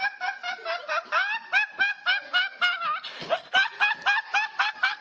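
A teenage boy laughing hard in a fast, high-pitched run of short squeaky bursts, about five a second, with a gasp for breath about three and a half seconds in.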